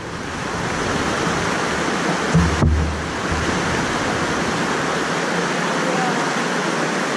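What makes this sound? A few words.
floodwater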